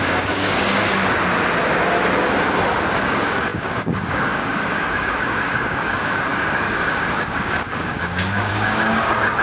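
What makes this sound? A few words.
siren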